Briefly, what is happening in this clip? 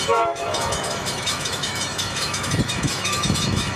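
A diesel locomotive runs past with a steady rumble. After a cut, an approaching Coaster commuter train sounds its horn in four blasts.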